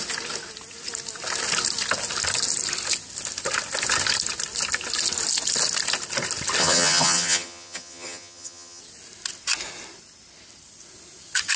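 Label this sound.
pouring water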